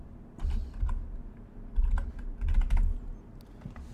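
Typing on a computer keyboard: short bursts of keystrokes with pauses between.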